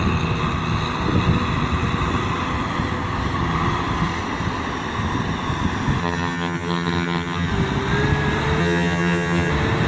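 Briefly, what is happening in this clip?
Kubota M6040SU tractor's four-cylinder diesel engine running steadily under load while it pulls a rotary tiller through flooded paddy mud, puddling the field for rice.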